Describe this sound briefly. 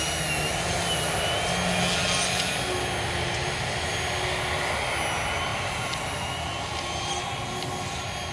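Aeroworks SU-31 radio-controlled aerobatic model plane flying past overhead.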